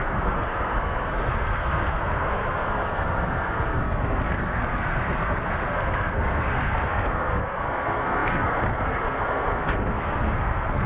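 Munduk Waterfall pouring onto rocks close by: a loud, steady rush of falling water.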